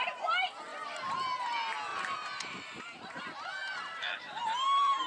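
Several voices shouting and calling out at once, overlapping, some high-pitched, with no clear words.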